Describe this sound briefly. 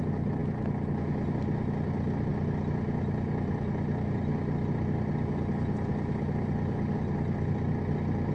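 Detroit Diesel Series 60 diesel engine and Allison B500 automatic transmission of a 2001 MCI D4000 coach.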